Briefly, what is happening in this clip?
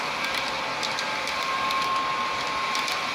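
H0-scale model passenger coaches rolling past on the track.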